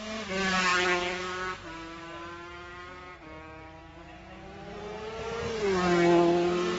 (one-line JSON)
{"title": "Jacksons Ln, Scarborough, UK - gold cup 2022 ... lightweight and 650 twins qualifying ......", "date": "2022-09-16 13:54:00", "description": "the steve henshaw gold cup 2022 ... lightweight and 650 twins qualifying ... dpa 4060s on t-bar on tripod to zoom h5 ...", "latitude": "54.27", "longitude": "-0.41", "altitude": "144", "timezone": "Europe/London"}